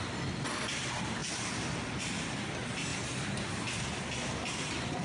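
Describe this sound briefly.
Automatic wire-bending machines running.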